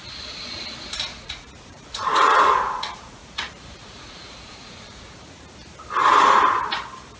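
A man's paced exercise breathing: two audible breaths blown out through the mouth, about four seconds apart, each as the arms are released, with fainter breaths in between.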